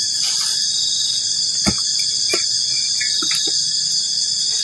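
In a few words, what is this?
insects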